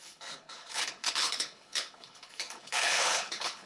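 Runner stone of a traditional stone cider mill being pushed round its stone trough, grinding and scraping as it crushes fruit into pulp. The sound comes in irregular bursts, loudest about three seconds in.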